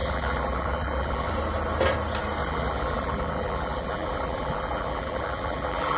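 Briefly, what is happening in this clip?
Gas brazing torch flame hissing steadily as it heats a knife-punctured fridge freezer evaporator for brazing.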